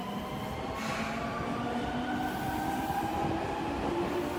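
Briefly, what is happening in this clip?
Fukuoka City Subway 2000-series train pulling out of an underground station, its traction motors whining in several tones that climb steadily in pitch as it gathers speed, over the rumble of wheels on rail.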